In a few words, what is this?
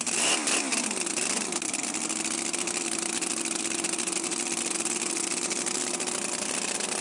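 chainsaw engine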